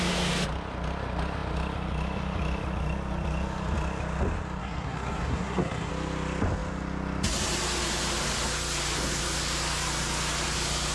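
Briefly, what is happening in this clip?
Gas-engine pressure washer running steadily while its wand sprays water into a plastic wheelie bin.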